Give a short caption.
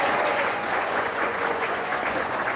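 Audience applauding with dense, steady clapping that starts suddenly, in thanks for a children's drum group.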